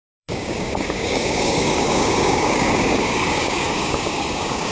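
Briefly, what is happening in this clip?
Ocean surf breaking and washing up the sand, a steady rushing noise mixed with wind buffeting the microphone.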